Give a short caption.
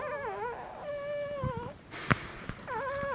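Newborn puppies crying.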